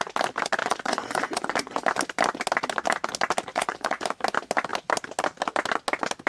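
A small group of people applauding, with dense hand clapping that thins to scattered separate claps near the end.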